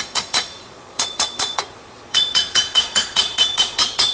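Hammer tapping a tight-fitting metal part down into a steel welding jig to seat it, about five quick taps a second, each with a bright metallic ring. The taps come in three runs, with short pauses just under a second in and about two seconds in.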